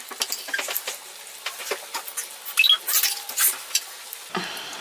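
Metal knife and fork clicking and scraping against a glass baking dish while cutting baked chicken, with the loudest clinks about three seconds in.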